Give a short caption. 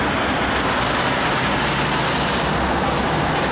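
Steady traffic noise of cars passing on a busy road, mixed with the diesel engine of a crawler excavator at work.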